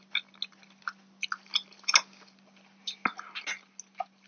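A person chewing a mouthful of salad: a scatter of short, wet clicks and crunches from the mouth.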